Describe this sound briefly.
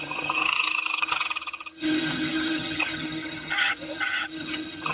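Welding on the steel frame of a Suzuki Bandit motorcycle.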